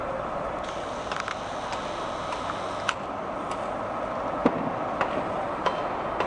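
Mobile crane's engine running with a steady drone, with scattered light clicks and one sharper knock about four and a half seconds in.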